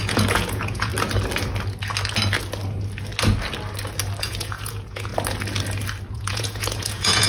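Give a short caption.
Slime and plastic piping bags being handled and mixed: scattered clicks, taps and crinkling.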